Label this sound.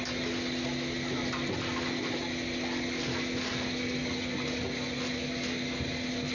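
kitchen equipment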